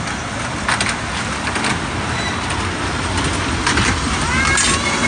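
Small children's ride-on train running on its narrow track: a steady low rumble with a few sharp metallic clacks, and a short squeak near four and a half seconds in.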